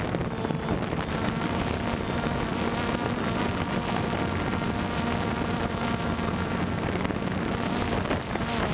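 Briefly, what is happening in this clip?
DJI Phantom 2 quadcopter's electric motors and propellers whirring, picked up by the GoPro mounted on it: a steady multi-tone hum whose pitch shifts now and then as the drone manoeuvres, mixed with wind rushing over the microphone.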